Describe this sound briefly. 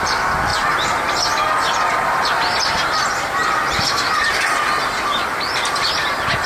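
Many Eurasian tree sparrows chirping, a steady stream of short, high, overlapping chirps.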